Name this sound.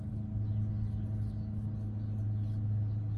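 machine hum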